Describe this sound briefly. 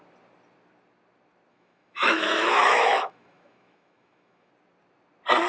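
Black bear huffing.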